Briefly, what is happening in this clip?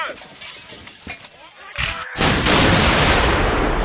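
Black-powder muskets firing.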